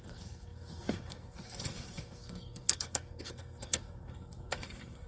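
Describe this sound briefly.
A small hand screwdriver tightens screws into the plastic pressure-switch housing of a Shurflo 4048 water pump, giving quiet, scattered clicks and taps.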